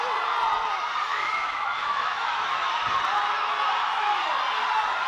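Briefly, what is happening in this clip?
A crowd of young spectators chattering and calling out, many voices overlapping into a steady, loud babble with occasional whoops.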